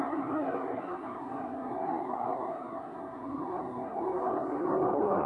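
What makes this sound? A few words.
jet aircraft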